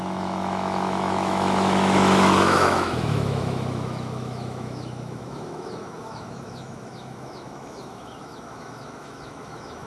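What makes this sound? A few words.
vehicle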